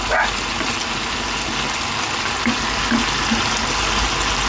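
Shrimp simmering in butter and their own released juices in a frying pan: a steady soft sizzling hiss. The pan has no added water, so the shrimp cook in the liquid they give off. Two brief louder sounds come about half a second apart near the start.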